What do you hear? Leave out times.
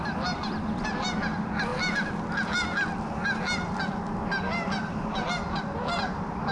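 Geese honking, many short calls at an irregular pace throughout, over a steady low background hum.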